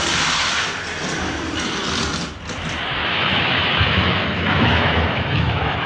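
Die-cast toy cars rolling down a plastic race track: a steady rolling hiss and rumble that dips for a moment about two seconds in.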